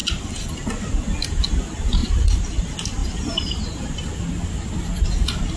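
Scattered small clicks and ticks of hands adjusting the wooden sticks and ties of a bird snare, with a few dull low bumps, the loudest about halfway through.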